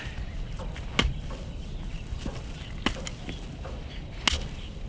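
A hoe chopping into dry, stubbly field soil to dig a hole: three sharp strikes about a second and a half apart, with softer knocks of the blade and clods between them.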